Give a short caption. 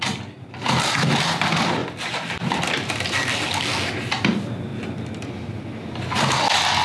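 A man making a truck engine noise with his mouth while rolling a toy truck along a table.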